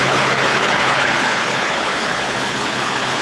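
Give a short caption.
Road traffic: vehicles passing one after another.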